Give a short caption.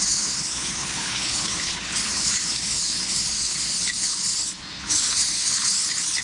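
Aerosol spray paint can hissing as it sprays paint onto a wall, in long strokes with brief breaks between them.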